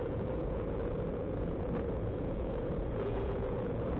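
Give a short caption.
Suzuki Burgman scooter under way in traffic: steady wind noise on the microphone over the scooter's running and road rumble.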